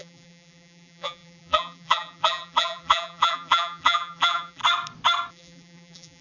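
Series of about a dozen hen turkey yelps blown on a latex diaphragm mouth call, evenly paced at about three a second. The call sounds nice and crisp, the sign of dry latex that has not yet soaked up moisture.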